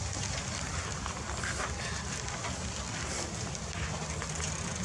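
Bicycle rolling over rough, grassy ground: a steady low rumble and crackle, with light rattles and one sharp click about four seconds in.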